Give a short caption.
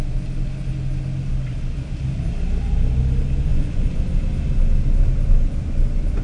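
Jeep engine running at low trail speed: a steady low rumble that slowly rises and falls in pitch.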